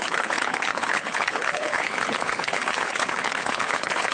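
Large audience clapping steadily, a dense even patter of many hands, with a few voices calling out.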